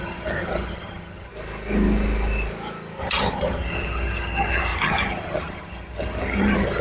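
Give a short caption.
Groundhog ZH14G mini excavator running steadily while its arm and tracks work.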